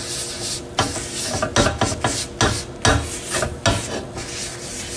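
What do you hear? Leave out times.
Butter being rubbed by hand over the surface of a four-cup non-stick pancake pan.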